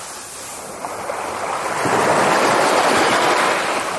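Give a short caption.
Small waves washing up onto a sandy beach and draining back.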